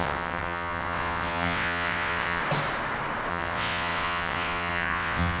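Ice hockey play on the rink: a steady wash of arena noise with sharp clacks of sticks and puck every second or so, and a heavier low thud near the end.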